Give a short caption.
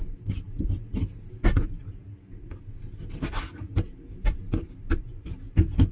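Chef's knife cutting up a raw whole chicken on a wooden cutting board.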